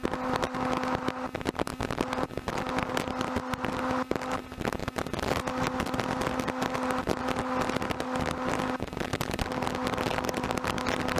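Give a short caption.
Robin DR400 light aircraft's piston engine and propeller running at low taxi power, heard from inside the cockpit: a steady drone with a few brief dips.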